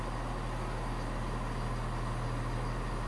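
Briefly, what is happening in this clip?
Class 170 Turbostar diesel multiple unit idling at a platform, its underfloor diesel engines giving a steady low hum.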